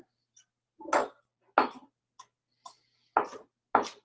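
Chef's knife chopping kale on a wooden cutting board: a few sharp chops at uneven intervals, starting about a second in.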